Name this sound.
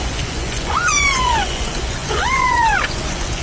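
kitten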